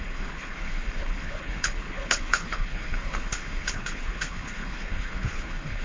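Sharp, irregular clicks, about a dozen, over a steady hiss.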